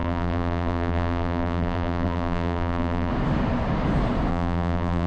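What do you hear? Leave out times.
Steady running noise inside a moving 81-760/761 'Oka' metro car: wheels on the rails and the train's running gear.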